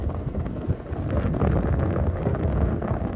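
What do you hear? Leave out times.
Suzuki outboard motor running with the boat under way, mixed with wind buffeting the microphone and water rushing past the hull.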